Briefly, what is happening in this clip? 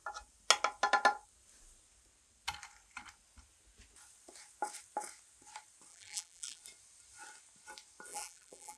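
A spoon stirring and scraping in a cast-iron frying pan on the cast-iron hotplate of a wood-fired stove, with light sizzling underneath. Scattered clinks and knocks of metal.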